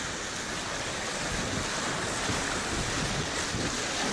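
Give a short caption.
Whitewater rapids rushing and splashing around a kayak as it is paddled through, with wind buffeting the microphone and low thumps of water striking the boat and camera.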